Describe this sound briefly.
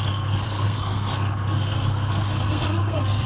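Wood lathe running with a steady hum while a hand-held turning tool cuts along the surface of a spinning wooden vase, making a continuous hiss of cutting wood.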